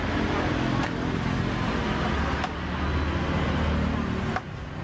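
Street traffic noise. A motor vehicle's low engine rumble swells for about two seconds in the middle, and a few sharp clicks come through.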